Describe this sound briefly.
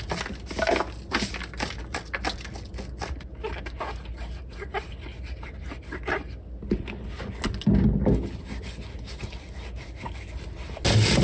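Eggplants and green peppers being rubbed and handled in a stainless steel bowl, with scattered small knocks and clinks.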